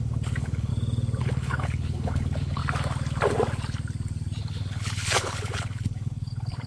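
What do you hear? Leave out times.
Shallow pond water splashing and sloshing in a run of separate splashes.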